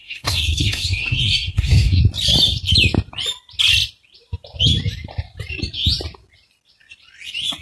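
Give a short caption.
Many small birds chirping and twittering busily, with short pauses. Dull low thumps come and go underneath.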